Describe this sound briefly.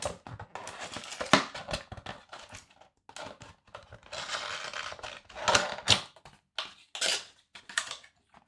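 Handling noise as a cardboard trading-card box is opened and a metal card tin is taken out and set down: rustling and scraping with many scattered clicks and knocks.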